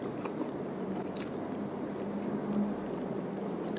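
Close-miked chewing of a mouthful of rice and fish curry, with scattered small wet clicks and smacks over a faint steady hum.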